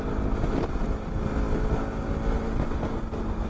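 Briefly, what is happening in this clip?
KTM RC 200's single-cylinder engine running steadily at a cruise while riding, with heavy wind rumble on the microphone.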